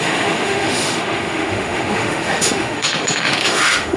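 A steady hiss, then about three seconds in a few light metallic clinks and a short scrape as the red-hot iron workpiece, held in tongs, is laid on the steel anvil ready for hammering.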